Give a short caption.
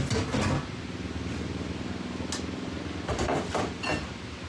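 Kitchen clatter: irregular knocks and clinks of dishes and utensils being handled and set down.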